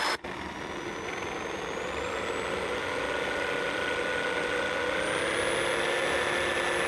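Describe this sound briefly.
Electric jigsaw cutting through a wooden board: a steady high motor whine that climbs slightly in pitch, with the rough noise of the blade in the wood growing louder in the later part.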